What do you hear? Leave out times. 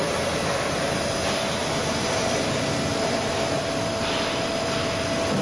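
Industrial roller coffee grinder running while grinding beans: a loud, dense, steady rush of noise over a faint steady hum.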